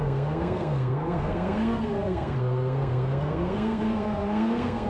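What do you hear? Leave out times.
Toyota AE86's swapped SR20DET turbo four-cylinder heard from inside the cabin while drifting, with tyres squealing.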